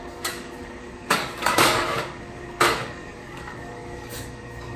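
A few sharp knocks and clacks, the loudest a short clatter about two seconds in, over a steady hum.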